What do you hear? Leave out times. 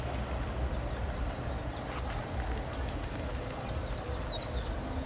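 Small birds chirping over a steady low outdoor rumble: short falling high notes in quick runs of three, and long, steady, high whistles.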